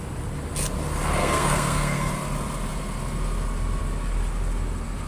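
A motor scooter passing close by about a second in, its engine and tyre noise swelling and fading, over the low steady rumble of a container truck's diesel engine approaching.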